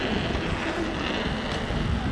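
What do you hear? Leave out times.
Steady rushing noise of a mountain bike ride over paving stones: wind buffeting the microphone and the tyres rolling on the pavers.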